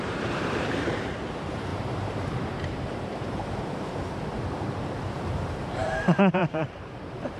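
Steady rush of flowing mountain-stream water, an even noise without pitch.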